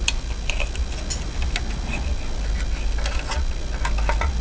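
Light, irregular clicks and taps of scale-model parts being handled as a wiring harness is threaded through holes in a model firetruck's body panel, over a steady low hum.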